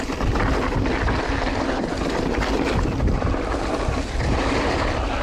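Mountain bike riding fast over loose, shaley rock: tyres crunching and skittering on stones and the bike clattering with many small knocks, with wind buffeting the GoPro's built-in microphone.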